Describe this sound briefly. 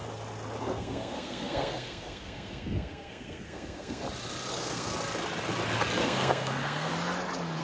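Steady loud rush of wind and road noise as a Suzuki Jimny drives along.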